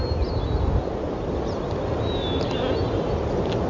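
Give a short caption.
Steady outdoor background hiss with a few faint, short high chirps and light clicks scattered through it.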